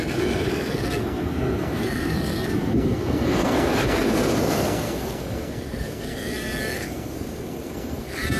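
A wave washing up the shore, loudest about three to four seconds in, over steady wind noise on the microphone. A metal detector sounds short target tones four times.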